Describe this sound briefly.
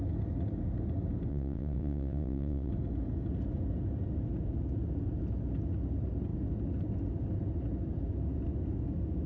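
Steady low rumble of jet engines and rushing air heard inside the cabin of an Airbus A321neo in flight, with faint steady hums above it.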